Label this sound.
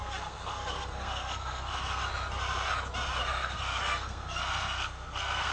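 chicken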